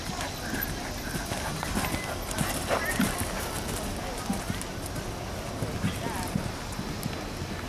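Hoofbeats of a horse cantering on sand arena footing, a series of soft low thuds, with people talking in the background.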